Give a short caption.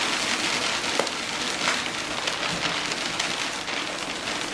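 Dry dog kibble pouring from a large bag into a plastic storage bin: a continuous rattling patter of pellets, with the bag crinkling.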